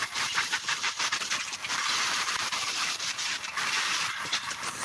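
Aerosol belt-dresser spray hissing in one long, steady burst onto a scooter's exposed CVT drive belt.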